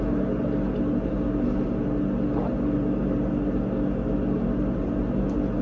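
Steady low hum of room tone, with no distinct sounds of the drinking seen.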